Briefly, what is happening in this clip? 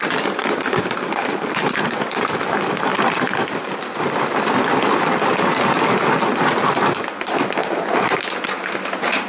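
Dry makhana (fox nuts) poured from a plastic packet into a metal kadai of raw oats, a rapid scatter of light ticks and clatters against the pan, with the packet crinkling.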